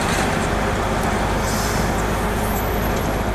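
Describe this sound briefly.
Inside the cab of a MAN TGX semi-truck under way with an empty container chassis: steady diesel engine drone and road noise.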